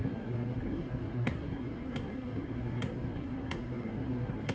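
Toshiba RC-803F flip clock's minute flaps clicking over one at a time as its time-setting knob is turned: five sharp clicks, each less than a second apart.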